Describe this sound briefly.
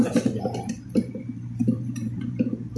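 Scattered small clicks and knocks of hard plastic being handled, from hands working at the fittings inside an empty plastic toilet cistern, over a low steady hum.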